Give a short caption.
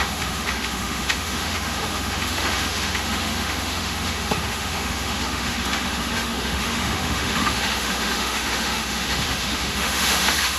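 Diesel engine of heavy earthmoving machinery running steadily, with a number of separate clanks and knocks scattered through it.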